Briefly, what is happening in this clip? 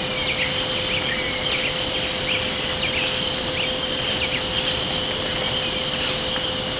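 Amazon rainforest insect chorus: a dense, steady high shrill over a steady low tone.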